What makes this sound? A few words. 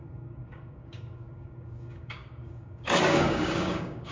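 power tool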